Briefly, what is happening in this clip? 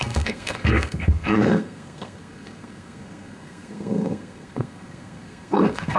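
A dachshund puppy and an older dachshund play-fighting, growling and yapping in quick bursts.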